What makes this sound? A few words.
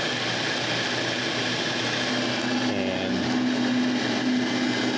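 drill press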